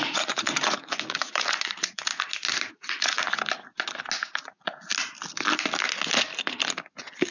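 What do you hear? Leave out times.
Foil seal and plastic packaging of a Kinder Joy egg crinkling and tearing as it is peeled open and the toy capsule and paper leaflet are handled.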